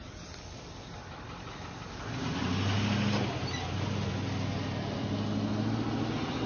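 A motor vehicle's engine running with a steady low hum that comes in about two and a half seconds in and holds.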